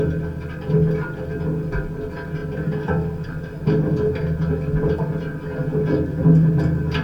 Netzow, Templin, Deutschland - iron furnace at work (contact)
(Sony PCM D50, DIY stereo contact mics)
Templin, Germany, 17 December 2016